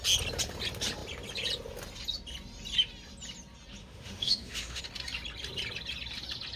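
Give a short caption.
A flock of budgerigars chattering and warbling: a continuous stream of high chirps, with a few louder bursts of rapid chatter.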